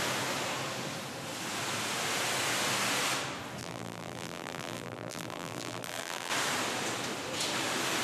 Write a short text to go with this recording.
MTA workers clean the subway floors and stairs at Grand Central/42st Street station